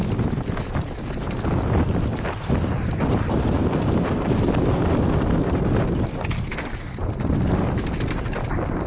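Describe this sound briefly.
Wind buffeting a helmet-mounted camera's microphone at speed on a downhill mountain bike, with the tyres rolling over dirt and roots and the bike rattling over bumps in frequent short knocks.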